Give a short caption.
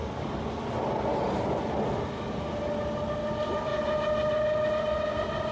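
Kawasaki C151 metro train heard from inside the car as it pulls away slowly. Its traction motors give a strong whine that climbs gradually and steadily in pitch throughout, over a steady wheel and track rumble.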